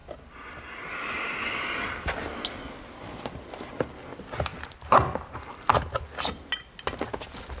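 Hands working with a metal seat-belt mounting plate and tools on fabric-covered sound deadening. A scraping rustle swells and fades about a second in, followed by a series of sharp clicks, clinks and knocks of metal being handled and set down.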